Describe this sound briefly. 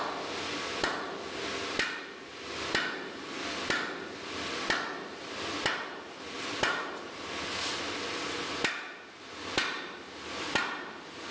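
Sledgehammer blows on hot steel, driving a drift to open the hardy hole of a striking anvil.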